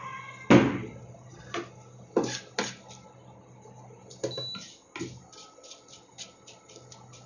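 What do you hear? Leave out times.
Wooden spatula stirring and knocking in a kadai as curry leaves and cumin fry in hot oil.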